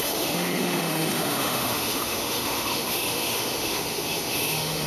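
Swimming-pool water splashing and lapping as a toddler is pulled through it, over a steady hum; the splashing is louder about a second in.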